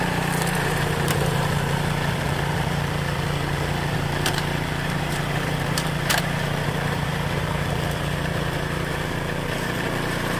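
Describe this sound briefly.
REDVERG two-stage snowblower with a Briggs & Stratton engine, running steadily under load while its auger and impeller throw snow out of the chute.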